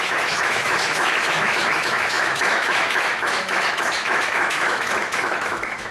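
Audience applauding: many hands clapping in a dense, steady patter, which cuts off suddenly near the end.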